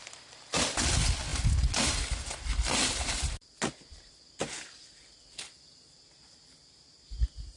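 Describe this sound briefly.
Crisp snaps of plant stems being picked off by hand.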